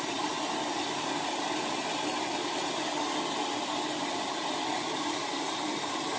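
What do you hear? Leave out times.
Handheld gas torch burning with a steady hiss, its flame heating the soldered copper joints of an old shower valve to melt the solder so the valve can be taken off.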